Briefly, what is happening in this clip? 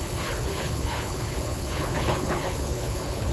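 Inside a moving Sydney Trains electric suburban train: a steady rumble of wheels on rail with short clicks over the rail joints.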